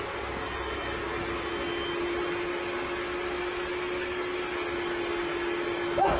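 Handheld electric hair dryer running steadily with a faint hum, blowing air into a latex balloon and inflating it.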